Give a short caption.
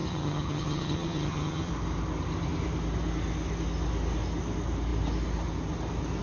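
Steady low engine drone with a continuous rumble of traffic-like noise.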